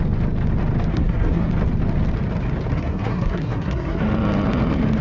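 Rain falling on a car's roof and windows, heard from inside the cabin: a steady hiss made of many small ticking drops.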